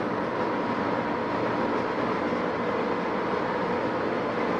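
Sidney 18-inch toolroom lathe running steadily: a dense, even mechanical rattle with a faint steady whine and no single knocks standing out.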